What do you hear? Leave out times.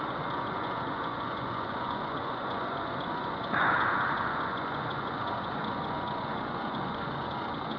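Steady machinery din from a running polyethylene foam sheet extrusion line.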